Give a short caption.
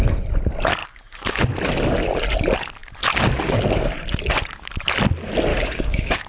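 Sea water splashing, sloshing and gurgling around a GoPro held in the water, in irregular bursts, with swimmers kicking close by.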